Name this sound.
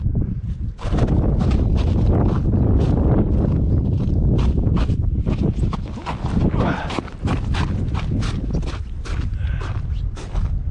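footsteps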